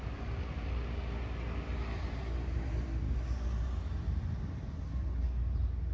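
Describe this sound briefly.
A motor vehicle passing.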